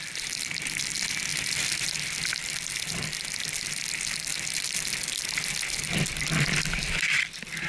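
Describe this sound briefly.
Snowboard sliding through powder snow: a steady hiss of the board over the snow.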